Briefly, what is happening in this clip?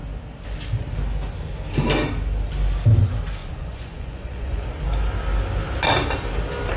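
Kitchen clatter: cookware and utensils being handled and set down in a series of clicks and knocks.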